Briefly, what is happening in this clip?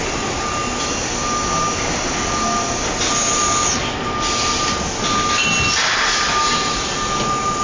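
Industrial machinery running steadily in a metalworking shop, a continuous noise with a steady high whine.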